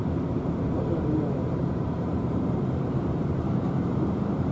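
Steady engine and road noise heard inside the cabin of a moving bus.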